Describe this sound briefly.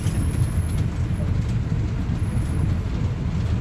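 Interior sound of a Plaxton Beaver 2 minibus on the move: the diesel engine drones steadily under load.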